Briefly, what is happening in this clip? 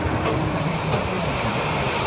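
Steady highway traffic noise: cars and trucks passing with a continuous low engine drone and tyre rumble.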